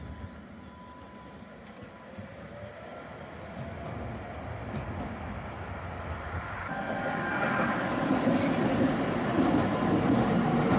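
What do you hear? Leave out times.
Street trams running on city track.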